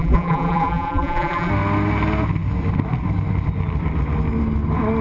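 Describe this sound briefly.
Mazda RX-7 race car's turbocharged 20B three-rotor rotary engine at full race effort, heard from on board: its pitch climbs through each gear, drops back at each gear change, and falls away when the driver lifts for corners. It is running on reduced boost, about 8 psi instead of 15, after a boost loss.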